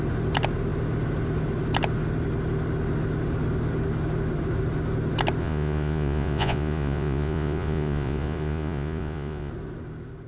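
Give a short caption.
Steady drone of a light piston aircraft's engine and propeller heard from inside the cabin, with about ten sharp clicks at uneven intervals.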